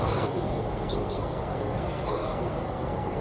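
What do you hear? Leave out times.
Outdoor ambience: a steady low rumble of wind on the microphone with small birds chirping now and then.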